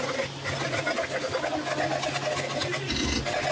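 Minced-meat spaghetti sauce sizzling and crackling in a wok on the stove, over a steady low hum, with a louder bump about three seconds in.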